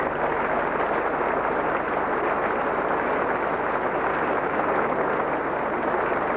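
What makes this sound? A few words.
audience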